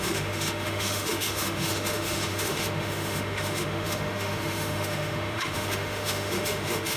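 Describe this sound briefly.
Wooden spoon scraping and stirring around a stainless steel pot of thick brown sugar syrup, with scattered small scrapes and knocks over a steady low hum.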